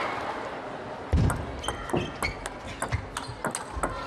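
Table tennis ball bouncing: a sharp knock about a second in, the loudest, then a dozen lighter, irregularly spaced ticks of the plastic ball.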